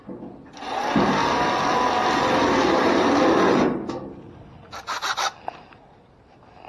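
A scraping, rubbing noise lasting about three seconds, then a quick run of clicks about five seconds in.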